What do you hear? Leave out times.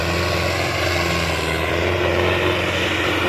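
Turbocharged Sonalika 750 tractor's diesel engine, fitted with a large 61 no. turbo and a modified fuel pump, running steadily at about 2500 RPM under load as it pulls a disc harrow through wet soil. It holds its revs without dropping under the load.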